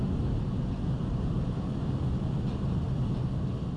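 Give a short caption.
Passenger boat's engine droning steadily while under way, deep and even, with the wake churning behind the stern.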